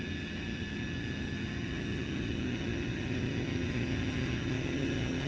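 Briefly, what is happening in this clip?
Polaris Sportsman XP 1000 ATV's twin-cylinder engine running while riding.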